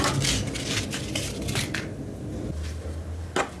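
Fingers pulling apart a wad of cotton wool close to the microphone: soft, irregular rustling that dies down after about two seconds, with one sharp click near the end.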